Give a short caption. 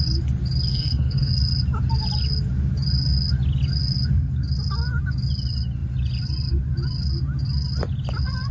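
Outdoor insect and bird ambience: a short high chirp repeated quickly and evenly throughout, over a continuous higher-pitched insect drone and a steady low rumble, with a few scattered clicks.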